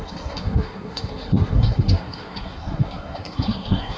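Keyboard keystrokes while code is typed: faint, irregular clicks with soft low thuds, bunched together in a run of typing near the middle.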